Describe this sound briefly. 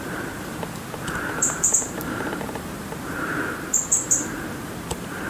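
Small birds calling.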